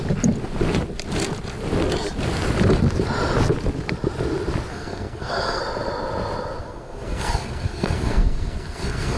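Handling noise in a plastic fishing kayak: scattered knocks, bumps and rustles as a caught largemouth bass and a phone are handled on the deck, over light wind on the microphone.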